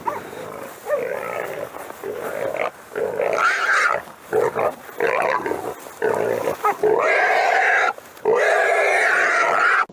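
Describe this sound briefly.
Feral hog squealing while held by catch dogs.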